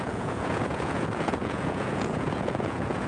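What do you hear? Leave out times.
Wind buffeting the microphone of a fast-moving vehicle, a steady loud rush, with road traffic mixed in.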